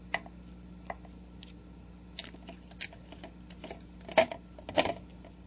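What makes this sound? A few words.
fountain pen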